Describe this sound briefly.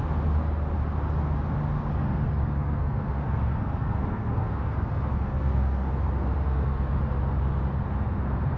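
Car driving on a city road: steady engine and tyre noise.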